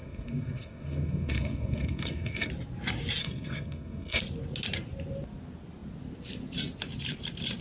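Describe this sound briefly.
Plastic clicks and snaps as a Logitech M185 wireless mouse's shell is handled and pried open.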